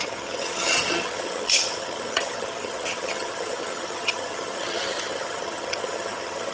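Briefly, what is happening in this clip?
Small clicks and rubbing from fingers working a tiny antenna cable connector onto a mini-PCI wireless card on a circuit board.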